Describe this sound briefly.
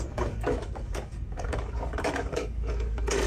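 Hand tools and small objects being rummaged through and handled, giving scattered clicks, knocks and rubbing.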